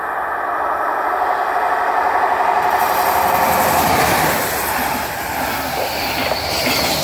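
DB class 112 electric locomotive and its double-deck coaches passing at speed. The train grows louder on the approach and is loudest about four seconds in as the locomotive goes by. The wheel-and-rail rush of the coaches then fades as the train moves away.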